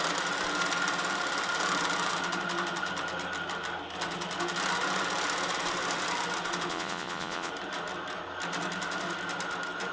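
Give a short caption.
Innova longarm quilting machine stitching steadily on its own under the autopilot, the head running over the quilt.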